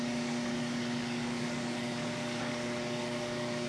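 Steady hum of a web-handling test stand running a nonwoven web through its rollers, a few constant tones over an even machine noise.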